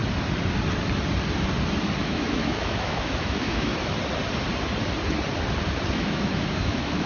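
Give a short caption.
Steady city street noise with wind rumbling on a handheld phone microphone during a walk outdoors.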